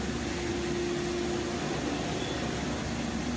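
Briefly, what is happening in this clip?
Rotary carpet extraction machine working over carpet.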